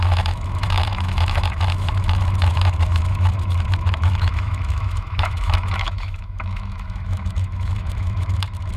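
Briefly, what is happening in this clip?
Steady rushing ride noise from a cross bike on a road.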